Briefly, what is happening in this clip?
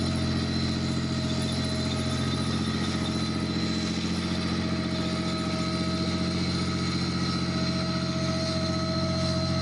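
Challenger armoured recovery vehicle's V12 diesel engine running steadily as the 80-ton tracked vehicle drives slowly past. A few thin, steady high-pitched whines sit over the deep engine note.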